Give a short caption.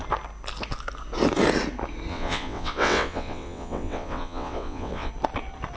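Close-miked eating: biting and chewing of malatang hot pot food dipped in sesame sauce, a dense, unbroken run of small mouth clicks and smacks.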